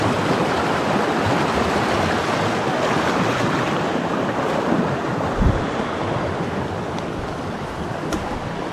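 Mountain river water rushing steadily, with a short low thump on the microphone about five and a half seconds in.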